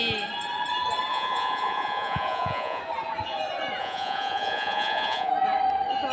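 Several conch shells blown in long, overlapping notes that drift slowly in pitch, over the chatter of a dense crowd of worshippers.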